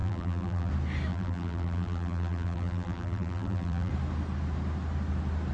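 Steady low hum that runs unchanged throughout.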